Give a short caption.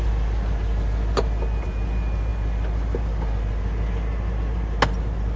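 Power convertible top of a 1973 Cadillac Eldorado folding down: a steady low hum from the top motor over the idling engine, with a couple of sharp clicks from the mechanism.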